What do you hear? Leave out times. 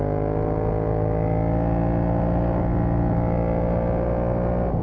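Yamaha MT-07's 689 cc parallel-twin engine running under way at riding speed, its note rising and falling several times as the throttle is opened and closed.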